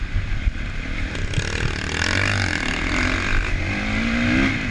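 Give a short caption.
Honda CRF450 motocross bike's single-cylinder four-stroke engine, heard from on the bike, revving up and easing off over and over as the rider accelerates and brakes around the track.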